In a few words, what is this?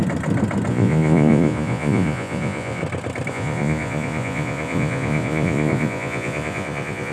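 power tiller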